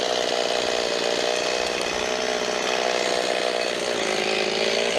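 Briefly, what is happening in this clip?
Petrol chainsaw running at high revs, cutting through branches. The engine note sags as the chain bites into each cut and climbs back as it comes free, over and over.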